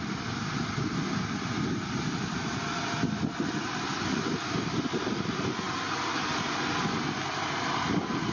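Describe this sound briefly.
Diesel engine of a Mercedes-Benz Unimog U5023 fire engine running steadily, heard close by.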